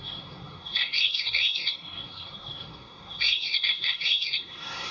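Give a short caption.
Recorded gibbon calls played through a sound book's small speaker.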